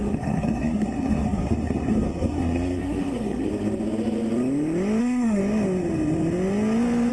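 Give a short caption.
Midget race car engine, picked up by a camera mounted on the car, running at a steady pitch.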